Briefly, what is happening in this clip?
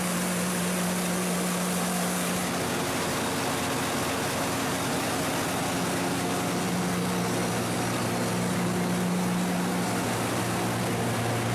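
Cummins GTA14G1 natural gas engine of a 250 kW standby generator set running steadily at its constant governed speed, a loud, even low hum that shifts a little in tone as the listening position changes.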